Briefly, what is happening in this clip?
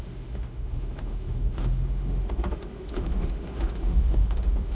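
Jeep Wrangler driving slowly over a rough dirt and gravel track: the engine runs low and steady while the body and loose items inside rattle and clink as it bounces.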